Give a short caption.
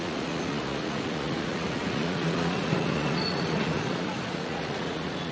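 Steady road traffic: cars and vans running on the street, a constant wash of noise with a low engine hum.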